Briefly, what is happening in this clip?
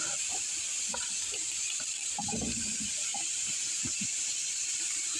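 Small whole fish hissing and sizzling on a wire grate over glowing charcoal, growing slightly louder as more fish go onto the grill, with a few faint clicks as they are set down.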